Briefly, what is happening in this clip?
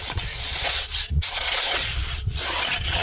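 Concrete blocks being set into wet mortar by hand: scattered knocks and taps as blocks are pressed and tapped into place. Later comes a longer stretch of scraping and rubbing with small knocks, as mortar is worked along the top of the block wall.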